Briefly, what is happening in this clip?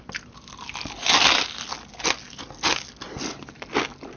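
Close-miked crunching and chewing of a battered, deep-fried stuffed chili pepper (Korean gochu-twigim), the crisp batter crackling with each bite and chew.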